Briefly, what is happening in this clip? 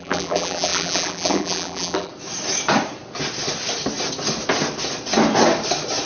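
Wire whisk beating in a stainless steel mixing bowl, its wires scraping and clinking against the metal in quick, repeated strokes as oat flour is mixed into a wet banana batter.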